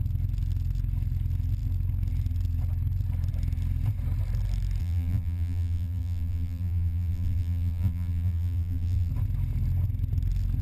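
Yamaha VXS jet ski's engine running steadily at cruising speed, heard as a muffled low rumble through a waterproof camera housing.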